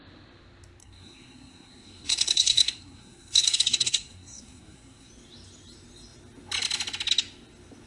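Belted kingfisher giving its dry, rapid rattle call four times, each rattle under a second long.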